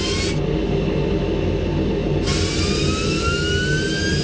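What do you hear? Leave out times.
Homemade turbojet engine with a centrifugal compressor being spun up by bursts of hissing air at the intake while gas burns inside.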